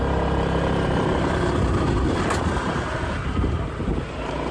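Small motor scooter's engine running under way, carrying a rider and a passenger, loudest about two seconds in.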